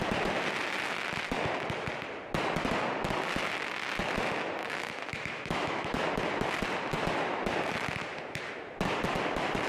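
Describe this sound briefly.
Consumer aerial fireworks from a finale of 500-gram cakes and ball shells firing in a rapid barrage.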